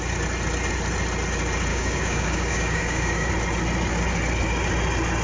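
John Deere 310 backhoe's diesel engine running steadily with an even low hum.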